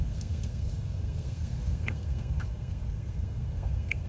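Steady low rumble of a car cabin with the engine idling, with a few faint soft clicks of chewing a cheese-dipped fry.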